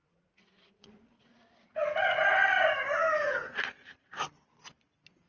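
A rooster crows once, a single call of about two seconds that begins about one and a half seconds in and falls away at the end. Then come several sharp metallic clinks, the loudest just as the crow ends: a steel knife tapping against a steel cup and plate.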